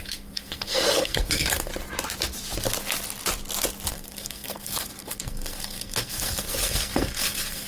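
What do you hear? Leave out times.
Plastic shrink wrap being torn and crinkled while a sealed baseball card box is opened and its plastic-wrapped mini boxes are handled, with scattered clicks and cardboard knocks.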